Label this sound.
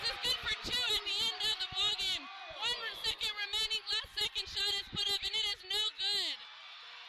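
commentator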